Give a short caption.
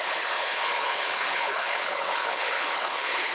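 Large electric scale model helicopter (Vario SA-341/342 Gazelle, 2.36 m rotor) in flight: a steady whine from the electric drive with the rushing swish of the rotor blades, easing a little as it climbs away.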